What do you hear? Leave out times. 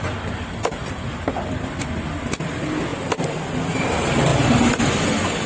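A long, heavy fish knife chopping through giant trevally pieces onto a wooden log block: about ten sharp knocks at irregular intervals.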